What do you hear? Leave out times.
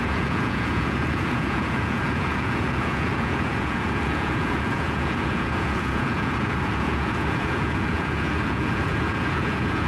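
Diesel-hauled train running steadily: a low engine hum with a faint high whine, holding at one level throughout.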